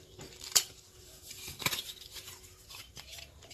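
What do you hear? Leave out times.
Small cardboard product box being handled and worked open by hand: scattered crackling and tearing of thin card.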